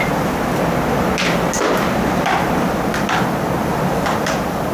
In an old abandonned building in the first settlement of the city the water is pouring out of the cellar and the ice is everywhere.
Komi Republic, Russia, 2 June 2013